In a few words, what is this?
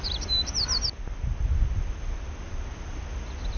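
bird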